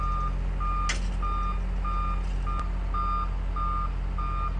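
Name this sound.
backup alarm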